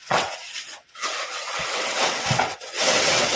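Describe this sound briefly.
Clear plastic wrapping crinkling and rustling as a wrapped mixer part is handled inside its bag.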